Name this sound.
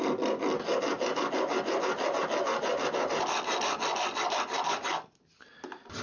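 file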